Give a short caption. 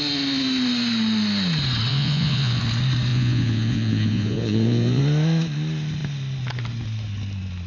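Yamaha inline-four sport bike engines.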